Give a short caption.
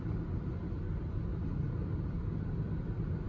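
Road noise inside a moving car: a steady low rumble of tyres and engine.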